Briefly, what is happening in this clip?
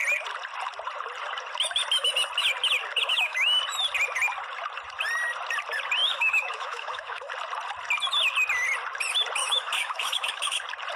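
Orange-headed thrush singing bursts of quick, varied whistled phrases with short pauses, over a steady sound of running water.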